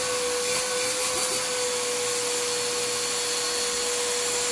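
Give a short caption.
Bissell PowerForce Compact Turbo upright vacuum's 6.2-amp motor switched on for a test run after reassembly.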